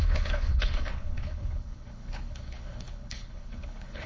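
Handling noises at a computer desk while a wired mouse is plugged in: low bumps at first, then a few sharp, scattered clicks.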